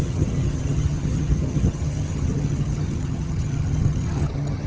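Bicycle ride on a city street: a low, fluttering rumble of wind buffeting the camera microphone together with tyre and road noise.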